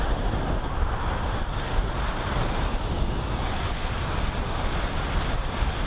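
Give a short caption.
Steady wind rushing over the microphone of a camera riding on a Sky Climber model plane in flight.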